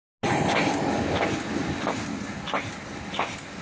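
Semi-automatic paper bag making machine running, starting about half a second in: a steady mechanical noise with a sharp clack about every two-thirds of a second as the machine cycles.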